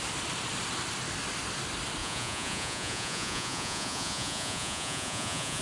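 Waterfall pouring: a steady, unbroken rush of falling water.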